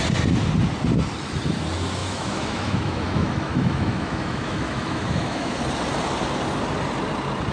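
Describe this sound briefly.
Road traffic: cars driving slowly past close by, engines and tyres running steadily.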